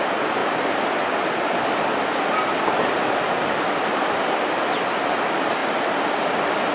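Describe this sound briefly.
The Ganges flowing steadily past shallow boulders: a constant, even rush of water. Faint short high chirps come through a few times.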